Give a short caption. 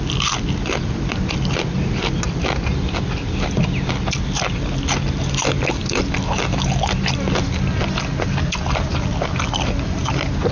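A person eating blanched squid with raw vegetables, chewing with irregular crisp crunches. A steady low hum runs underneath.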